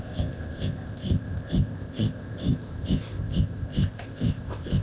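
American bully dam panting in a steady rhythm, about two breaths a second, over a constant low hum.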